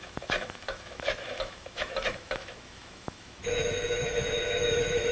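Rotary telephone dial clicking as a number is dialled, then a telephone bell ringing for about two seconds before cutting off abruptly as the receiver is lifted.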